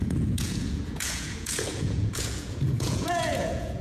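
Competition naginata in a bout: a rapid series of sharp clacks from the weapons striking each other and the armour, with thumps of feet on a wooden floor, and a long shout (kiai) about three seconds in.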